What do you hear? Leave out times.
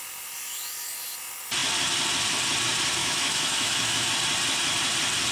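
Belt grinder running with a steel chef knife blade held against the belt for the S-grind, a steady grinding hiss.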